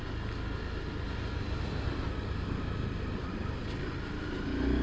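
Sport motorcycle riding along with its engine running in a steady low hum under road noise, growing louder near the end as the engine pulls harder.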